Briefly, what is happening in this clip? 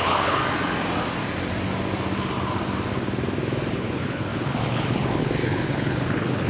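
A motor vehicle engine running steadily, a low hum that grows slowly louder, over outdoor background noise.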